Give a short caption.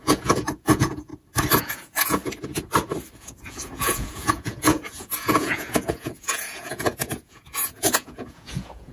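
Plastic LEGO bricks being pulled apart by hand: many irregular clicks and snaps, with rubbing between them.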